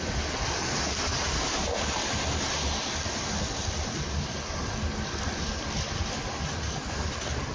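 Steady wind buffeting the microphone over the wash of sea water against a rocky jetty, with one brief click about two seconds in.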